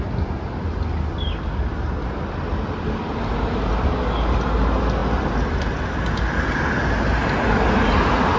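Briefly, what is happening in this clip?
City road traffic.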